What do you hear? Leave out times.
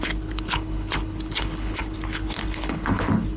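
Soft clay and slime being handled and pressed into a glass baking dish: scattered, irregular sticky clicks, crackles and taps, with a steady faint hum underneath.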